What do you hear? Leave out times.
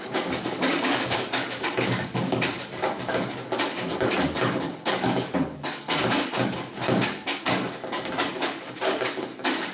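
Free-improvised playing on a drum kit with drums and cymbals: a dense, irregular stream of small strikes, clicks and clatter with no steady beat.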